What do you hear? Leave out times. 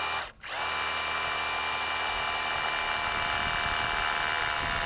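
Traxxas Rustler's 5200 kV brushless electric motor and drivetrain running at full throttle, a steady high whine, while the tire spins against the asphalt and burns off rubber.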